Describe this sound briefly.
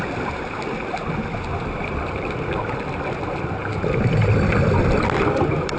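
Muffled underwater sound heard through a camera housing.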